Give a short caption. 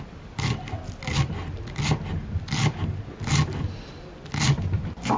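Large kitchen knife chopping fresh dill on a thick round wooden board cut from a log.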